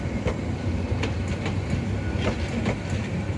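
Passenger coaches of an intercity express train rolling past close by: a steady rumble of wheels on the rails, with sharp clicks as the wheels cross rail joints, several of them in quick pairs.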